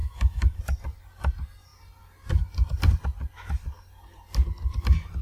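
Computer keyboard keystrokes and mouse clicks as numbers are typed into fields, an irregular string of short sharp clicks with dull low thumps in two clusters near the middle and toward the end.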